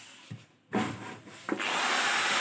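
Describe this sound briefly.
Electric drill spinning a wire-wheel brush against the rusty sheet-metal of a refrigerator cabinet, a steady grinding run.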